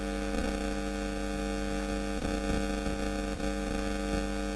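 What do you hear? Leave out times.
Steady electrical hum made of several steady tones layered together, with a few faint clicks scattered through it.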